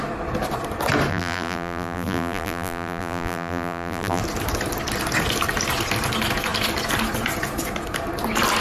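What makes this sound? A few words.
pouring liquid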